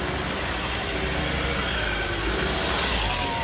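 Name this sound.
ute engine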